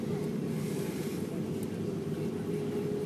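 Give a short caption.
Steady cabin noise inside an Airbus A380 as it taxis: a low rumble with a steady hum.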